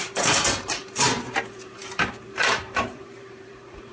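Handling noise: a series of about six short knocks and scrapes, the loudest about two and a half seconds in.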